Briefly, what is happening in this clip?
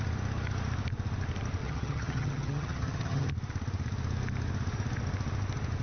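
Motorcycle engine running steadily while riding.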